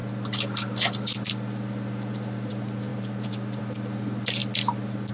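Small folded printer-paper pieces being pushed into the rows of a 3D origami model by hand: faint, quick paper clicks and scratches, bunched about half a second in and again near the end, over a low steady hum.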